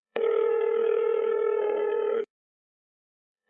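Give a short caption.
Telephone ringback tone heard down the line as a call is placed.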